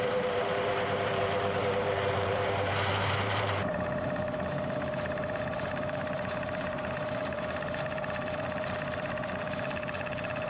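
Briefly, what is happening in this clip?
Vertical milling machine cutting a steel spline part: a few clicks of metal being handled, a low motor hum.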